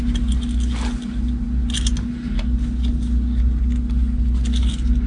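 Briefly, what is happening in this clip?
Small metallic clicks and jingles as a 20 amp electrical receptacle and its wires are handled and its terminal screws snugged up, over a steady low hum.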